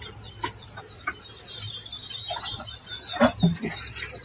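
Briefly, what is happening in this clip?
Chickens clucking.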